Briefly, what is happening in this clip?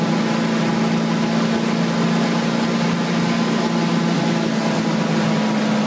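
Airboat's engine and air propeller running steadily under way, a loud continuous drone with a strong low hum.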